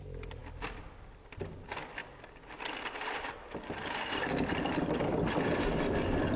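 Plastic pieces of a V-Cube 6 (a 6x6 twisty puzzle) clicking as it is twisted, then a dense, loud rattling clatter from about four seconds in as the cube comes apart and its pieces are worked loose and scatter across a wooden table.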